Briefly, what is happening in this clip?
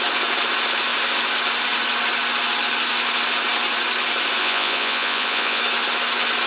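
Metal lathe running, turning an aluminum workpiece between centers with a high-speed steel tool bit taking a cut: a steady motor hum under an even hiss.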